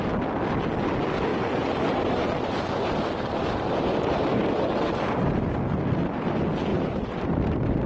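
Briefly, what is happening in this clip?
Wind buffeting the microphone, a steady loud rush, over the wash of choppy sea.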